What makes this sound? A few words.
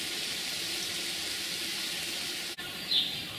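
bird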